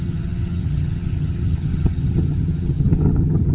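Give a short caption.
Two marine air conditioners, a Dometic 12,000 BTU and a Mabru 4,200 BTU unit, running with a steady low hum.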